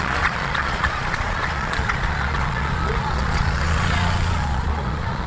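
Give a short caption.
A pack of road racing bicycles rushing past with tyre hiss and a haze of clicking, with spectators' voices throughout.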